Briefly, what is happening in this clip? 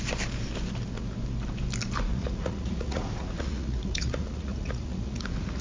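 A person chewing and crunching a mouthful of papaya salad with fresh raw vegetables, close to the microphone, with many sharp wet mouth clicks.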